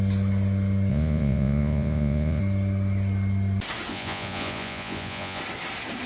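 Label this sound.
cow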